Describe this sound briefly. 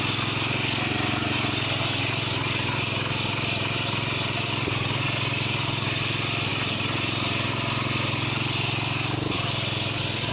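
Maijo M700 ECO 7 hp petrol power weeder's engine running steadily under load as its rotary tines churn through soil.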